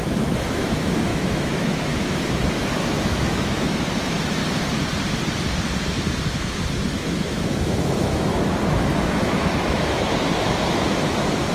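Storm surf on a pebble beach: waves breaking and foamy water washing up over the stones in a steady rush, swelling in a longer wash about seven seconds in.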